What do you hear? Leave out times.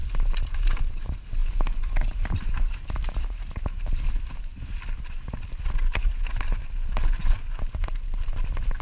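Radon Slide 150 full-suspension mountain bike riding fast down a rough dirt trail: constant rattling and knocking of the bike and tyres over roots and stones, over a steady low rumble of wind on the microphone.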